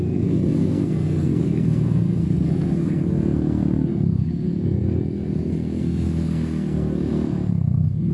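Dirt bike engine running loud as the bike rides past and climbs a slope, its note changing about three and a half seconds in and again about seven and a half seconds in.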